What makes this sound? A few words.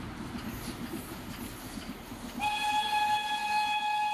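steam locomotive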